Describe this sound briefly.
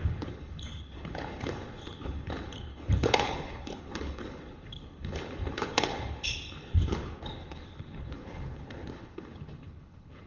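Squash rally: sharp racquet strikes and the ball smacking the court walls at irregular intervals, with players' footfalls and short shoe squeaks on the wooden floor.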